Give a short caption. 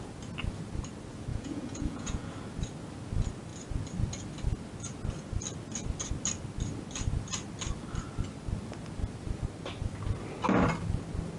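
Kitchen crockery and utensils being handled.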